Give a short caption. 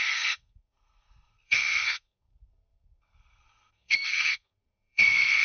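Weasel giving a series of short, high-pitched calls, about fourteen in all, unevenly spaced with dead silence between them.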